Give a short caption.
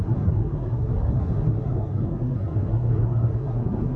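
Road and engine noise inside a car moving at freeway speed: a steady low rumble.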